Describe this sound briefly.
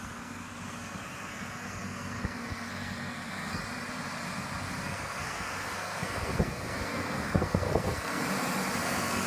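John Deere four-wheel-drive tractor's diesel engine running steadily under load as it pulls an AerWay aerator and rolling-basket harrow, growing louder as it comes close.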